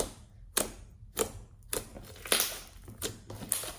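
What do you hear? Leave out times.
Thick pink slime being stretched, squeezed and pressed by hand, making irregular sticky pops and crackles.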